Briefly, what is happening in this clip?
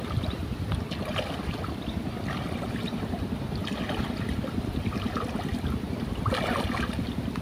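Low wind rumble with shallow water lapping and splashing at the shoreline.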